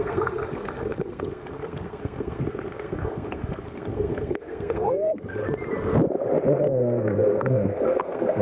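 Muffled underwater sound of water moving around a submerged camera, a rumbling wash with small clicks. About five and a half seconds in, muffled wavering pitched sounds join it.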